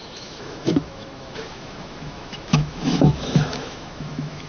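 A hand handling a small tomato on a weathered wooden tabletop, knocking against the boards: one soft knock about a second in, then a quick cluster of knocks around three seconds in, one of them sharp and loud.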